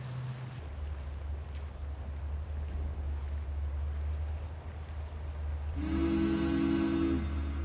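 Steady low rumble of the Infiniti G37's V6 as the car rolls slowly; about five and a half seconds in, a loud horn of several steady tones sounds, stops briefly and sounds again.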